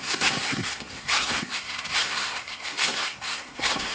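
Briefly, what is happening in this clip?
Trampoline mat covered in Orbeez water beads being bounced on.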